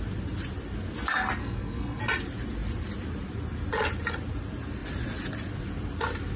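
A stainless steel pot and a ceramic plate being handled and set down: four sharp clinks and knocks, the loudest about one and a half seconds in, over a low steady hum.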